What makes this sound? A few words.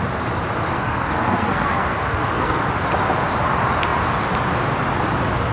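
insects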